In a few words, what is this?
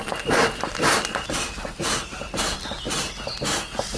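bellows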